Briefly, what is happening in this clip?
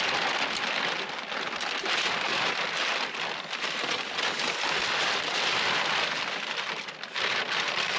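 A large sheet of clear plastic film crinkling and rustling as it is unfolded and shaken out by hand.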